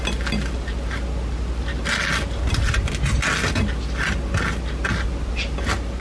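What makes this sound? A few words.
knife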